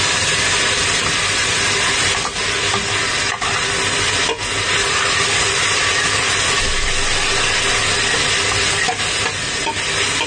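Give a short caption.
Food sizzling steadily in hot oil in a frying pan, with occasional sharp clicks of a utensil against the pan as it is stirred.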